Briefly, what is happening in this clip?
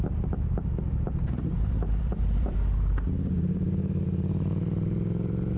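Triumph Speed Twin 1200's parallel-twin engine running under way, with wind noise on the microphone.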